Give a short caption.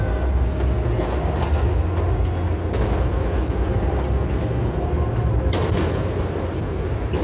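Fireworks going off across the city: a steady rumble of many distant bursts with crackling, broken by a few sharper bangs.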